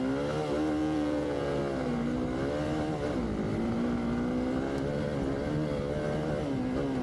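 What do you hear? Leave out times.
Single-cylinder four-stroke engine of a Hero Xpulse 200 dual-sport motorcycle, ridden hard off-road. The revs climb and drop again and again, so the engine note keeps rising and falling.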